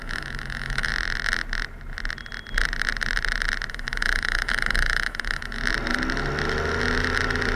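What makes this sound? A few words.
diesel truck engine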